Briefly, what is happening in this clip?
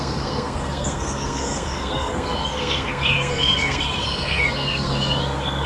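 Songbirds singing, a varied run of high whistles, trills and short chirps coming in clusters.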